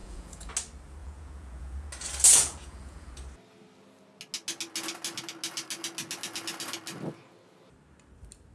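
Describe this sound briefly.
Metal parts of a drill gearbox being handled and worked by hand.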